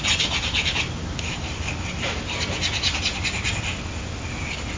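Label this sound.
glue bottle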